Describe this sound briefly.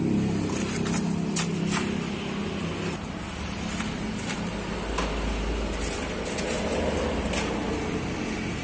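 Road traffic going by.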